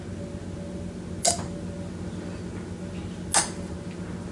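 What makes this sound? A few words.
power regenerator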